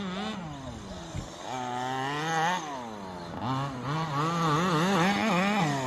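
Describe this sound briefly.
Small two-stroke petrol engine of a 1/5-scale RC buggy revving up and down over and over as it is driven.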